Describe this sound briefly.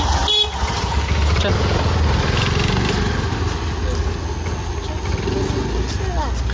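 Two short, high-pitched beeps of a motor scooter's horn.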